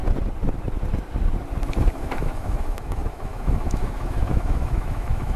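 2021 Indian Challenger's V-twin engine running as the motorcycle rides along, with wind rushing over the microphone.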